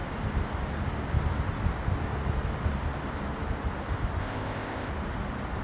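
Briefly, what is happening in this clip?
Wind buffeting the microphone in uneven low gusts over a steady hiss of distant road traffic.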